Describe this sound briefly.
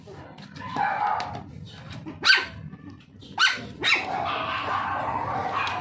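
Toy poodle puppies yapping in short, high-pitched barks, over and over.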